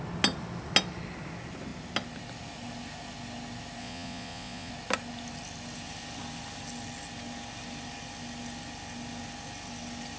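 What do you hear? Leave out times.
Coca-Cola poured from a glass bottle into a small glass and fizzing, with a few light glass clinks and clicks over a steady low hum.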